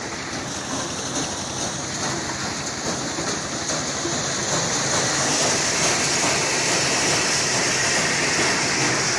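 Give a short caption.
Conveyor-fed corn sheller running under load, driven by a single-cylinder diesel engine: a steady engine drone under a dense clattering rattle of cobs being threshed.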